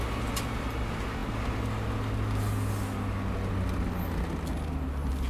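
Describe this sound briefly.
1995 Mazda Miata's 1.8-litre four-cylinder engine and road noise, heard from inside the cabin while driving.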